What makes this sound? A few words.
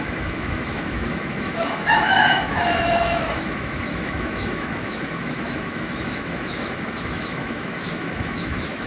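rooster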